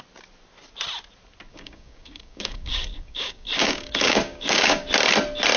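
DeWalt cordless impact wrench spinning up, then hammering in short bursts about twice a second as it drives the centre bolt of a Honda lawn mower's rear-wheel clutch, tightening it back up after the clutch bearing was replaced. A few light clicks of the socket being fitted come first.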